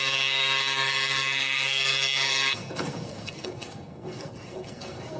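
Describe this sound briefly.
Stationary woodworking machinery running.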